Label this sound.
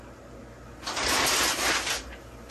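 plastic bag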